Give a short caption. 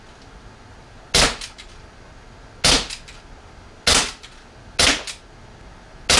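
Umarex H&K USP CO2 airsoft pistol firing 6mm BBs in slow succession.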